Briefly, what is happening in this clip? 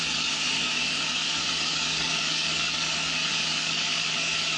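Ultralight trike's engine and propeller running steadily in flight: an even drone with a loud hiss of rushing air.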